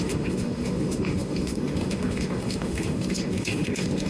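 Cat licking churu paste from a squeeze tube, making faint, irregular wet clicking and smacking sounds with its tongue and mouth.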